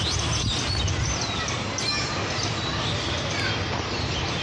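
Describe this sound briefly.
Outdoor ambience with many small birds chirping, over a steady background hiss.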